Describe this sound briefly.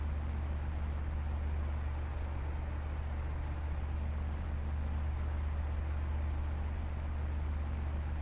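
Electric fan running steadily: a constant low hum under an even rush of moving air, with no change in speed.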